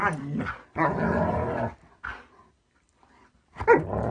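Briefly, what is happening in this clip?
Dogs vocalising while play-fighting.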